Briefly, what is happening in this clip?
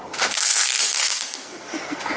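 Fireworks going off in rapid succession.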